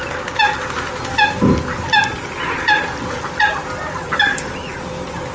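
Wildfowl honking: a run of six short honks, about one every three-quarters of a second, over a quiet wetland background, with a soft low thump about one and a half seconds in.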